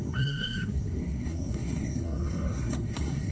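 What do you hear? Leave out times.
Lost baby macaque giving short, high-pitched arched calls for its mother.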